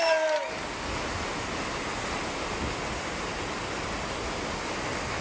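Cheering and whoops from an audience cut off about half a second in. They give way to the steady rush of a ship's wake churning the sea.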